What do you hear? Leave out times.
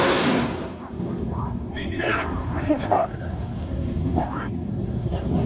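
ATV engine running low and steady in thick mud.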